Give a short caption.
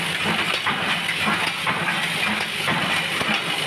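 Bolt-making machinery running steadily: a vibratory bowl feeder rattling its load of bolt blanks and the forming machine it feeds working nonstop. It makes a loud, constant mechanical hum under a dense, fast metallic clatter.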